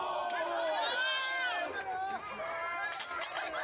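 Crowd of wrestling spectators shouting and cheering close around a ringside brawl, many voices overlapping with some high-pitched shouts. A few sharp smacks cut through about half a second in and again just after three seconds.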